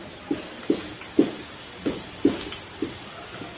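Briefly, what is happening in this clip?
Marker pen writing on a whiteboard.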